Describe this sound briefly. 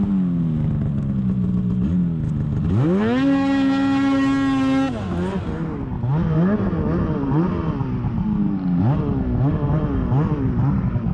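Polaris 800 Assault snowmobile's two-stroke engine idling.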